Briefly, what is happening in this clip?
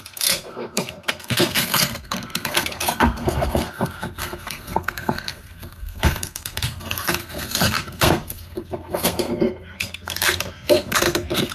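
Paper cone and surround of a small oval speaker being cut with a utility knife and torn out of its metal frame: irregular scraping, cracking and tearing.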